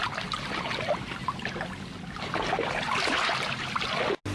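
Splashing, trickling water that swells twice and cuts off suddenly near the end.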